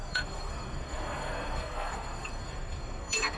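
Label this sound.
hand tools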